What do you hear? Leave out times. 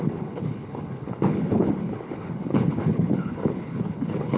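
Fireworks going off in the distance.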